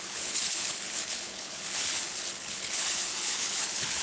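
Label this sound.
plastic bag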